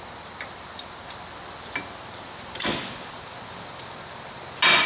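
New brake pads snapping into the spring-loaded clips of a 2001 Ford F350's front caliper bracket: two sharp clicks about two seconds apart, with a few faint light ticks before them.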